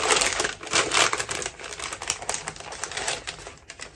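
Gift wrapping crinkling as it is unwrapped by hand, a run of irregular crackles that thins out toward the end.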